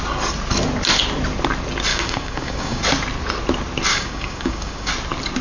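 A person chewing a mouthful of soft chicken and sweetcorn pie with a mashed potato topping. Faint wet mouth sounds with scattered small clicks, one sharper click about a second in.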